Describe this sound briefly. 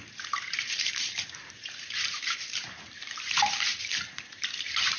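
Rice being washed by hand in a plastic colander bowl of water, rinsing out the starch.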